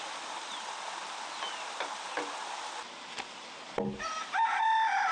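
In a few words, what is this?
axe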